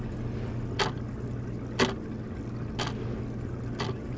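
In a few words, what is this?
clock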